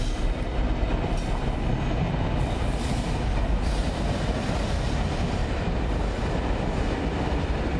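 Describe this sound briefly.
A loaded ballast train hauled by an EWS Class 66 diesel locomotive rolling steadily past at low speed, the heavy wagons' wheels rumbling and clacking over the rail joints.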